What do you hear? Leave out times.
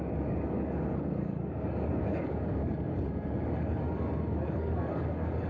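A vehicle horn: a few short toots.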